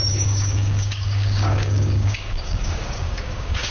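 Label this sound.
PA system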